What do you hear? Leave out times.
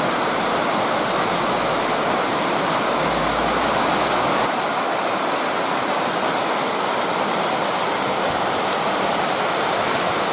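Steady rushing of a mountain stream below the gorge.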